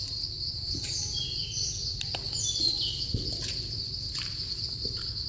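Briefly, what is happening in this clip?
Insects trilling steadily at a high pitch.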